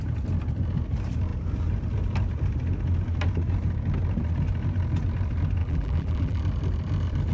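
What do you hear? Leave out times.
A boat's motor running steadily as the boat moves along, with a low, even rumble.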